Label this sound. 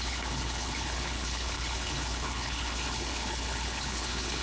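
sizzling food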